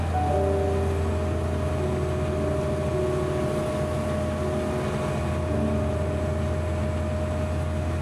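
Steady low drone of a boat's engine running under way, with long held tones above it that shift pitch now and then.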